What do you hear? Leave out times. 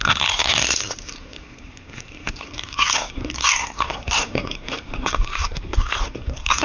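Crunching bites and chewing of a crispy, sugar-coated Korean corn dog, right up against the microphone, in uneven bursts of sharp crackles.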